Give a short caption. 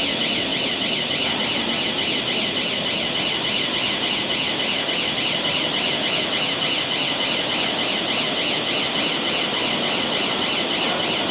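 Vintage New York City subway train of R1/R9-series 'Arnine' cars running in through the tunnel into the station: steady train rumble with a continuous high-pitched squeal that pulses rapidly.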